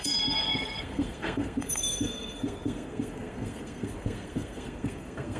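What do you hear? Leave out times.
Marker pen writing on a whiteboard: a run of short, soft strokes and taps of the tip as letters are drawn.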